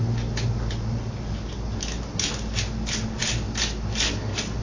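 Small metal parts of a motorcycle frame slider clicking in the hands as a nut is turned on its bolt to check the threads: a few scattered clicks, then a run of about three clicks a second in the second half.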